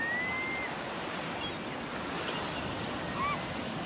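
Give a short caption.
Ocean surf breaking on a beach, a steady wash of waves.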